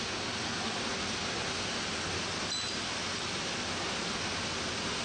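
Steady, loud rushing background noise, an even hiss spread across the whole range with nothing standing out of it; a faint click about two and a half seconds in.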